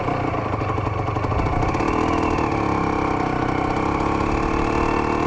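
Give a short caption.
1975 Can-Am 250 TNT's two-stroke single-cylinder engine running steadily at low revs.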